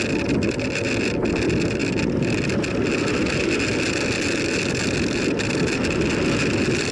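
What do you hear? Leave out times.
Steady wind rumble on the microphone of a bicycle-mounted camera, mixed with tyre noise from riding along a tarmac road.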